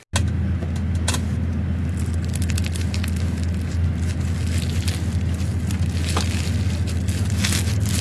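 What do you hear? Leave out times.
Foam-bead slime squeezed and pressed by hand.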